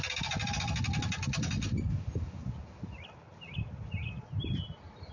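A motor runs steadily with a rapid even pulse and shuts off suddenly about one and a half seconds in. A bird then chirps four times, with a few light knocks.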